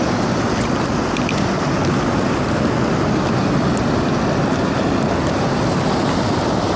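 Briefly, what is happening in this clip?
Steady rush of river current flowing around a wading angler.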